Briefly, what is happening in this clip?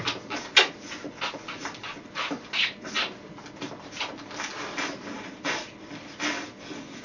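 Two-week-old Border Collie puppies suckling with their mother, who licks at them.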